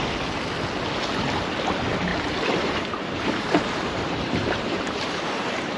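Wind on the microphone and choppy water of tidal overfalls around a small drifting boat, a steady rushing noise with a short knock about three seconds in.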